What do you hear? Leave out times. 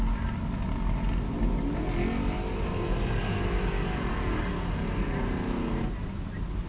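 Vehicle engines idling and rumbling in a drag-race staging line.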